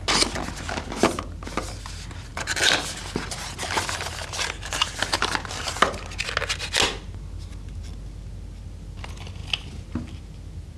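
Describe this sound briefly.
Unboxing handling sounds from a tablet's cardboard box and packaging: paper and plastic wrap rustling and tearing, with sharp clicks and taps of the box and tablet being handled.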